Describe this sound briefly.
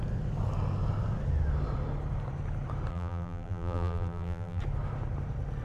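Low, steady rumble of wind buffeting a helmet-mounted camera microphone over motorcycles idling and moving off slowly.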